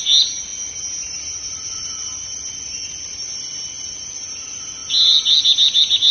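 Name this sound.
bulbul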